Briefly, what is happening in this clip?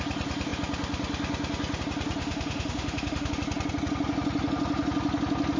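Sawmill machinery running steadily as a log is fed through the saw.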